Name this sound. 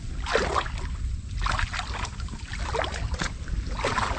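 water splashing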